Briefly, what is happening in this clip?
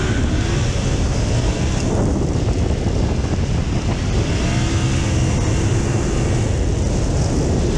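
Triumph Tiger 900 Rally Pro's inline three-cylinder engine under way on sand, its pitch climbing under throttle and dropping at each gear change, several times over. A heavy wind rumble on the helmet-mounted microphone runs underneath.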